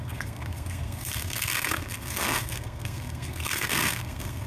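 Thin plastic wrapper of an individually wrapped Always Radiant pad crinkling and tearing as it is unwrapped by hand, in a few short bursts, the loudest about one and a half seconds in and again near four seconds.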